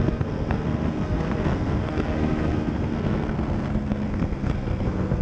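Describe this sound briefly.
Yamaha R1 sportbike's inline-four engine at speed on a race track, heard from on the bike with wind rush: its pitch drops as the bike slows into corners and climbs again as it accelerates, several times over.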